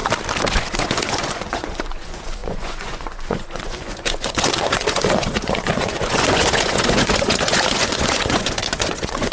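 Rustling and crackling of a wet nylon weigh sling and keepnet being handled, many small clicks and scrapes. It grows busier and louder about halfway through.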